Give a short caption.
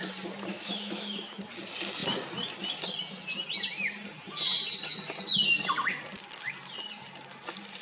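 Birds chirping and singing in short, repeated, pitch-sliding phrases over a faint steady low hum.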